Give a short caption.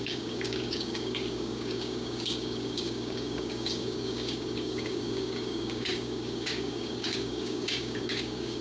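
Pembroke Welsh Corgi chewing a beef Achilles tendon chew.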